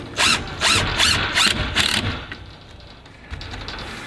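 Cordless drill driving screws into a wooden rack frame in about six short bursts over the first two seconds, each with a wavering high whine; then quieter handling noise.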